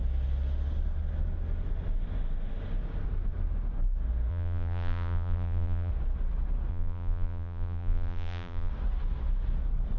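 A car being driven, heard from inside the cabin: a loud, steady low rumble of engine and road noise. There are brief swells of hiss about 5 and 8 seconds in.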